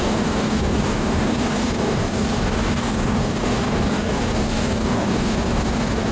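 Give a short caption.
DJI Flamewheel multicopter's electric motors and propellers humming steadily in flight, heard from the GoPro on board, over a rush of air noise.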